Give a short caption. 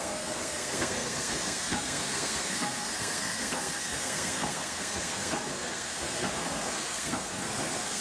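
Power punch press running continuously, stamping parts from steel strip: a loud, steady clatter of rapid strokes with a hiss over it.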